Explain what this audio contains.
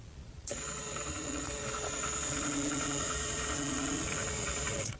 Spinning motor; close
Light projector motor spinning
metallic, motor, spinning